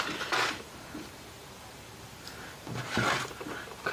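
Handling noises from false-lash application tools close to the microphone: two quick, sharp clacks about half a second apart, the second the louder, then a softer rustle about three seconds in.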